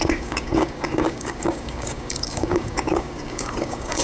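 Chewing and biting crispy-skinned oven-baked rotisserie chicken: irregular short crunches and clicks, about a dozen.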